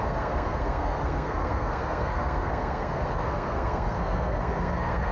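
Steady outdoor din of a large crowd, with no single sound standing out.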